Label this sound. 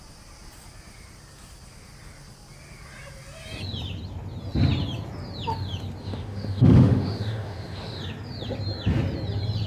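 rooster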